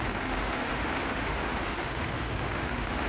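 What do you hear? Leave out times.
Steady monsoon rain falling, a constant even hiss without a break.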